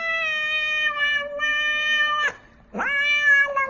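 A cat giving two long, drawn-out meows. The first is held steady for about two and a half seconds and drops in pitch at the end. The second starts about three seconds in with a sharp upward sweep and then holds.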